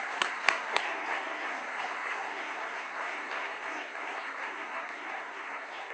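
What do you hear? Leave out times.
A large audience applauding steadily.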